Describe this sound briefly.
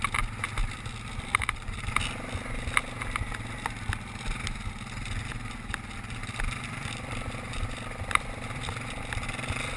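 Yamaha Grizzly 660 ATV's single-cylinder engine running as it climbs a rough grassy track, heard from on board, with frequent sharp knocks and rattles over the bumps.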